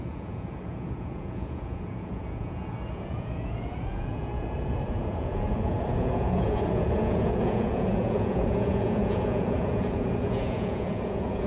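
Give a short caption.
Market–Frankford Line train running through the station with rumbling wheels and rail noise.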